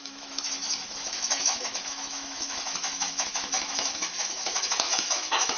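Blue-and-gold macaw flapping its wings hard while gripping a perch, a rapid, continuous fluttering of wingbeats that builds up about half a second in.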